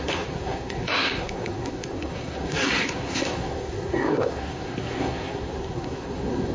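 Soft clicks, scuffs and wet licking strokes from a British shorthair mother cat grooming her kitten, with one sharper click about a second in.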